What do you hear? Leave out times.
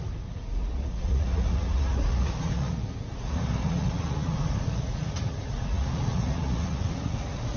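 Semi-truck diesel engine running as the truck rolls slowly, heard from inside the cab.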